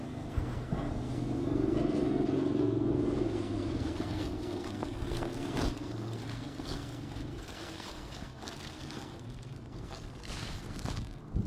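A motorbike engine running close by, swelling about one and a half seconds in and fading through the middle, followed by scattered crinkles and taps from a foil-covered motorbike cover being handled.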